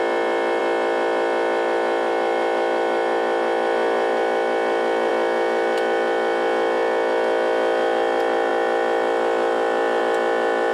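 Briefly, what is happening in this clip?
A machine motor running at a steady pitch, with a loud, unchanging hum throughout.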